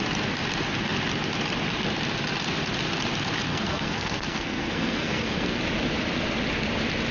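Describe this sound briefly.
N-scale model trains running on a layout: the steady whir of small electric locomotive motors and the rattle of wheels on the track.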